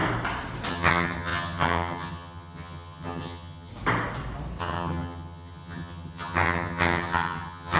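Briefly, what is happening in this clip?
Table tennis ball knocking back and forth between the paddles and the tabletop during rallies.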